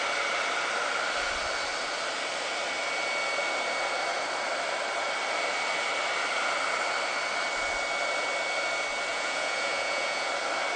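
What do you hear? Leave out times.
Handheld hot-air dryer running steadily, with a constant high motor whine over the rush of air, drying freshly brushed paint.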